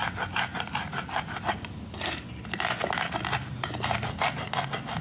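Pestle grinding peanuts and chili in a clay mortar (cobek and ulekan): quick repeated scraping and crunching strokes as the nuts are crushed against the mortar's rough floor.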